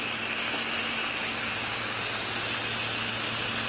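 Steady background hiss with a faint low hum underneath, no distinct events.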